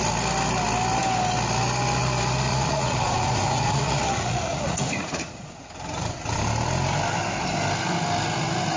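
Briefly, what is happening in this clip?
Kubota tractor's diesel engine running under load as it pushes soil with its front blade and drags a disc plough, the engine note shifting up and down.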